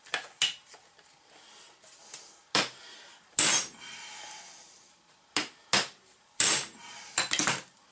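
Hand hammer striking a steel chisel held against a Datsun pickup's steering knuckle, working the seized kingpin loose: about ten sharp metal-on-metal blows at an uneven pace, the hardest ones near the middle, one leaving a brief metallic ring.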